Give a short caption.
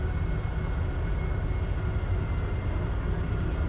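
Semi truck's diesel engine running steadily.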